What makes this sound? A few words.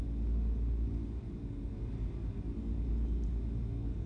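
drone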